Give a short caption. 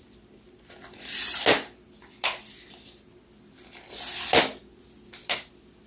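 Clicks, clacks and rattles of metal tripod hardware being handled: a carbon fiber tripod's clamp, rifle saddle and knobs being worked and fitted together.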